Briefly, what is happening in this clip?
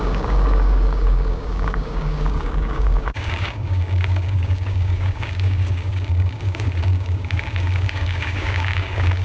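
Bicycle tyres rolling over a gravel road, with a steady low rumble of wind on the bike-mounted camera's microphone.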